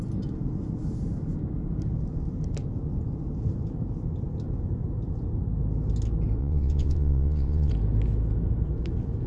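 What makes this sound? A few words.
car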